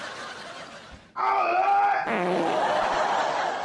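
A person bursts into loud, high-pitched laughter about one and a half seconds in, which runs on as breathy laughing.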